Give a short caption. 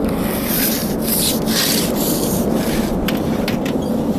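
Measuring and marking 2x4 lumber with a tape measure: scattered clicks and rubbing over a steady low rumble.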